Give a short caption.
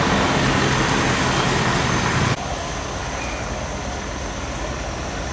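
Heavy boat engine running with a steady hum, over a loud wash of rushing water.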